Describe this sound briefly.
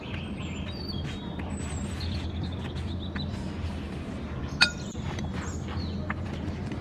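Small birds chirping throughout.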